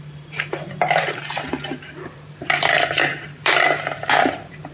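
Spoon stirring and scraping against a bowl while boiled cauliflower florets are coated in a wet chutney paste, in several short bouts of clinks and scrapes.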